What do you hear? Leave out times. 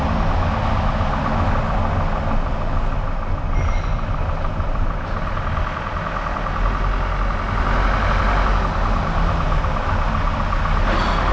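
Steady road noise of a car driving, a deep rumble under a rushing hiss, picked up by a camera mounted on the car's hood.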